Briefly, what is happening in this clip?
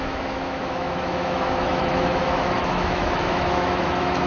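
Steady drone of a cargo ship's deck machinery while its crane lowers a vehicle, a constant hum of several unchanging tones over a noisy bed.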